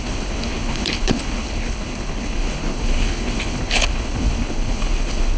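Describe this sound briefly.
Fingers working plastic moulds in kinetic sand: soft crunching of the sand with a few short crackles and clicks.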